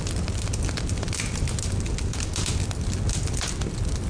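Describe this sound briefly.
Wood fire crackling: a steady low rumble with frequent, irregular sharp pops and snaps.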